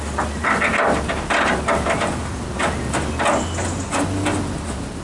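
Irregular short clicks and scrapes of small metal studs being handled and wound into holes in a steel body panel.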